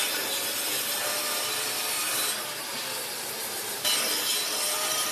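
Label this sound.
blowtorch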